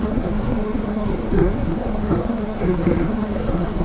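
Steady low hum and hiss of workbench room noise, with a couple of faint, short murmurs.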